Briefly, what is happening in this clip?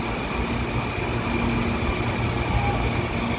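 Electric commuter trains running past on the station tracks: a steady sound of wheels on rail and running gear, with a constant high whine over it.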